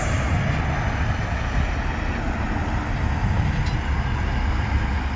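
Two Bell Boeing V-22 Ospreys flying at a distance, their proprotors and engines making a steady low rumble.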